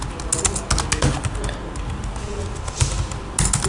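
Computer keyboard typing: short runs of keystrokes in the first second or so and again near the end, with sparser taps between.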